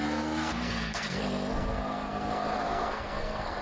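Kawasaki Ninja 400's parallel-twin engine as the motorcycle is ridden hard past the camera. The engine note climbs, drops sharply about a second in, then climbs again under acceleration.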